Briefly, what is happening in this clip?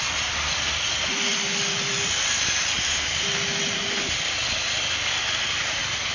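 Battery-powered toy train's small motor and gears whirring steadily as it runs along plastic track, a constant high hiss.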